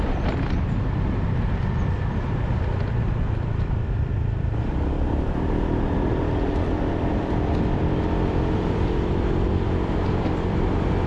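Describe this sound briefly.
Motorbike engine running under way.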